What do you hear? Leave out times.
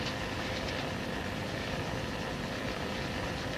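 Steady hiss and low rumble of background recording noise with a faint steady hum, and a few soft, faint rustles.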